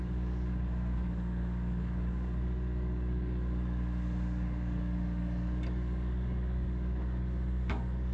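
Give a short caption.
Compact excavator's diesel engine running steadily, its note dipping and rising as the hydraulics take load while the boom moves, with scattered metallic clanks.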